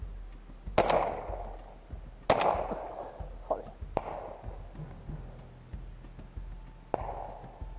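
Two shotgun shots about a second and a half apart, each trailing off in an echoing tail, followed by a few fainter, sharper reports.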